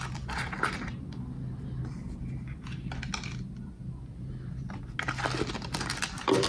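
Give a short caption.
Foil candy wrappers crinkling and rustling in bursts.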